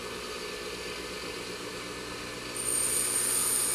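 Bench grinder running with a steady hum; about three seconds in, a high-speed steel tool bit is pressed against the wheel and a loud, high-pitched grinding hiss starts as the top rake face is ground toward the tip.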